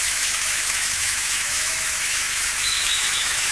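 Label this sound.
applause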